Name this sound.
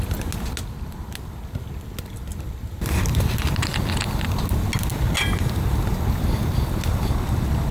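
campfire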